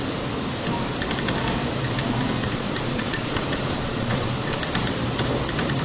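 Pen writing on paper: faint, irregular ticks and scratches of the pen tip on the page, over a low steady hum.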